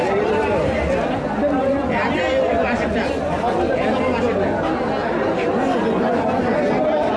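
Crowd of vendors and shoppers in a busy market, many voices talking over one another in a steady din of chatter.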